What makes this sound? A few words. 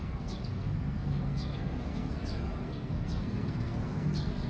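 cat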